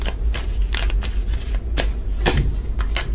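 A deck of tarot cards being shuffled by hand: an uneven run of short card slaps and flicks, two or three a second.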